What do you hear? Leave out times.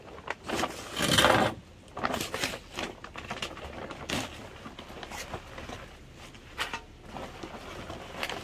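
Irregular rustling and light knocks of hydrangea cuttings and their bag being handled and laid on a patio table.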